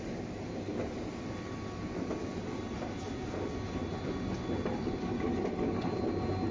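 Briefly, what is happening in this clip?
Machinery of a running rotary continuous drum charcoal pyrolysis plant.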